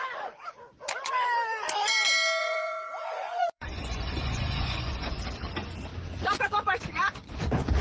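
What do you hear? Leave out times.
A small dog whining and growling as it bites at a sneaker.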